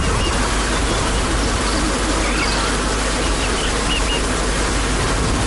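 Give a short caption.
Dusk bush ambience: faint, scattered high chirps over a steady background hiss.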